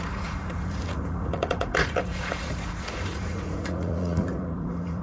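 Sharp plastic clicks and knocks from handling a plastic gas can and its pour spout as it is tipped toward a chainsaw's fuel port, a quick cluster of them about one and a half seconds in, over a steady low hum.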